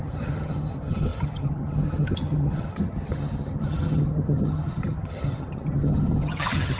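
Shallow water sloshing and lapping as a hand and a wooden-handled hook reach into it to pull up a trap, with a louder splash about six seconds in. Wind rumbles on the microphone throughout.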